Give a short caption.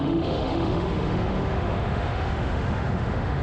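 Car engine accelerating hard under wind and road noise.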